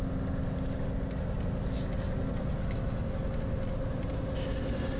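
Diesel engine of a loaded grain road-train prime mover pulling slowly, heard from inside the cab: a steady low rumble with a steady whine running through it. A lower hum fades out about a second in.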